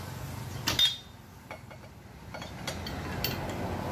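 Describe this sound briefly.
Metal hand tools clinking and knocking while the front wheel is taken off, with sharp ringing clinks scattered throughout.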